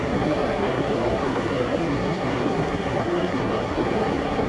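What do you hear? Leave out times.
Rocky mountain stream running over and between boulders, a steady rush of water with small cascades.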